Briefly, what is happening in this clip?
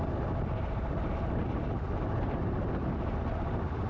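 Motorcycle running at a steady cruise on the road, its engine mixed with wind rushing over the action camera's microphone. The noise is loud and even throughout, heaviest in the low end.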